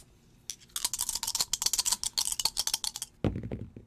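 Two dice rattled rapidly in a cupped hand for about two seconds, then thrown down: a louder knock as they land, with a few quick clicks as they tumble to a stop on a desk mat.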